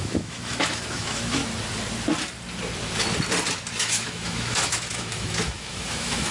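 Footsteps crunching on dry loose soil, irregular, about one or two a second, over a low steady diesel engine hum from an excavator running on site.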